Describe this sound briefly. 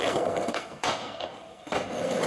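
Skateboard wheels rolling over paving stones, the noise swelling and fading.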